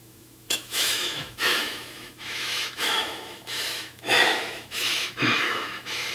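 A man gasping and breathing hard in a rapid series of heavy breaths that starts about half a second in, catching his breath after being released from a chokehold.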